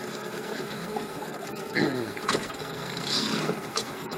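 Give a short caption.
Small outboard motor running under way, its pitch falling and rising several times as the throttle is eased and opened.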